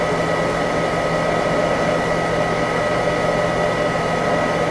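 Cooling fan of a Butterfly Labs Jalapeno bitcoin ASIC miner running steadily while the miner hashes: an even whirring noise with two constant high tones over it.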